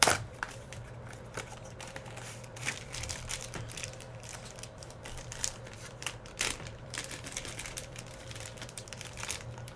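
Small cardboard trading-card box being opened with a sharp crack just after the start, then a black plastic wrapper crinkling and rustling in irregular crackles as it is pulled out of the box and handled.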